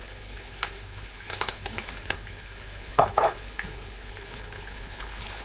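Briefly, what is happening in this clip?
Pork, mushrooms and beans frying in a nonstick pan with a steady sizzle while a silicone spatula stirs them, scraping and tapping against the pan now and then.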